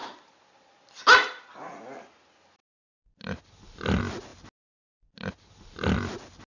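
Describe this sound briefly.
A run of short, sharp animal calls, with wild boar squealing and grunting.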